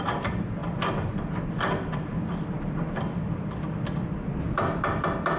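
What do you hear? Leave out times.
Frozen tractor three-point-hitch top link, oiled and clamped in a bench vise, being worked by hand: its metal tube and threads click and clank irregularly as the seized joint is forced to move.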